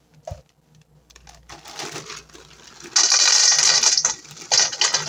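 Small Bunny Grahams crackers pouring from a plastic bag into an empty metal mixing bowl: a dense rattle of the pieces hitting the bowl, starting light about one and a half seconds in and heaviest from about three seconds in.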